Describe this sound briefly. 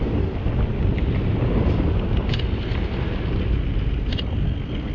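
Wind rushing over the microphone of a camera moving along a paved street, a steady low rumble.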